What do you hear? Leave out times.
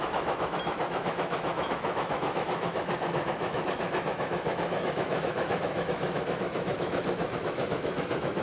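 Steam locomotive 35 1097 approaching with its train, working hard.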